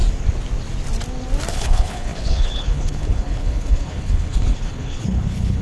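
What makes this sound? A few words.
cat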